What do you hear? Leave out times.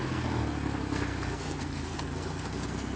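Diesel engine of heavy farm machinery running steadily.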